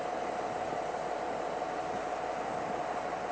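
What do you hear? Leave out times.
Truck-mounted crane's engine and hydraulic pump running steadily under load, with a constant whine over the engine noise as the crane lifts a heavy load.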